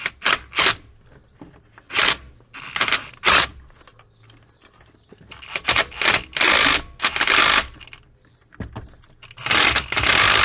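Ridgid cordless ratchet running in bursts on exhaust manifold bolts. Several quick blips come first, then single short runs, then two longer runs of about two seconds and about one second.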